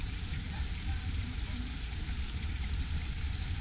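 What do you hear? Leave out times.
Outdoor ambience on a walking camera: a strong, uneven low rumble throughout, with faint, scattered voices of people nearby.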